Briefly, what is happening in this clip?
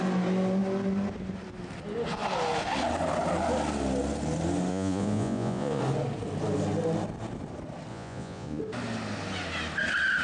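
Historic rally cars going through one after another at full throttle, engines revving high and dropping back through gear changes, with tyres squealing at times in the corners.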